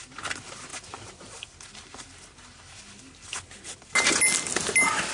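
Hiking-boot laces being pulled and tied, with faint rustling and small ticks. About three and a half seconds in, a much louder metallic jingling starts and keeps going.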